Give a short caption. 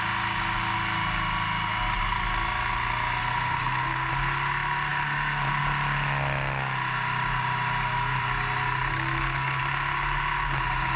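Motorcycle engine running steadily while riding at road speed, with wind and road noise, heard from a camera mounted low on the front fork.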